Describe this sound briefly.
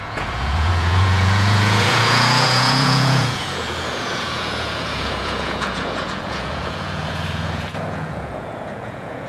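Oshkosh M977 HEMTT 8x8 truck's two-stroke V8 diesel engine pulling away under load, the engine note rising in several surges of acceleration and dropping between them.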